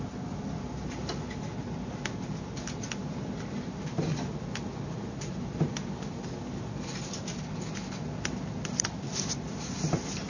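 Chinchillas moving about their cage, making scattered light clicks, taps and short rustles that come more often in the second half, over a steady low hum.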